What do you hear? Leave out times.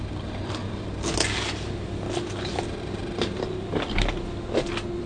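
Footsteps crunching and scraping over a gritty, debris-strewn floor, with scattered irregular knocks and clicks.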